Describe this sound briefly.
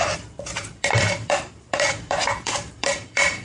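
A plastic spoon scraping fried potato slices and onion off a plate into a glass bowl of beaten eggs: a dozen or so short, irregular scrapes and knocks.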